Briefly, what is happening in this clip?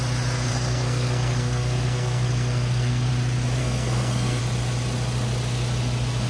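Hot-air balloon launch equipment running loudly.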